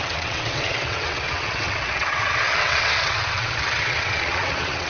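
A line of motorcycles riding slowly past one after another, their engines running steadily.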